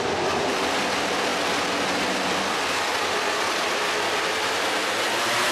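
A full grid of MotoGP racing motorcycles, four-cylinder 1000 cc prototype engines, revving hard together as a dense, continuous engine noise at the race start. It grows a little louder near the end as the bikes pull away and pass.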